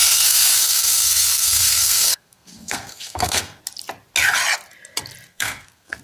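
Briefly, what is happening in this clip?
Spiced cauliflower paste sizzling in hot oil in a stainless-steel kadai.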